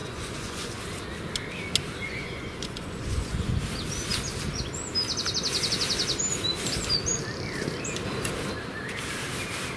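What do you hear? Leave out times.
Tent fabric rustling and tent poles knocking as a dome tent is spread out and its poles are fitted.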